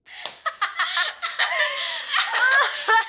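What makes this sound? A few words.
laughter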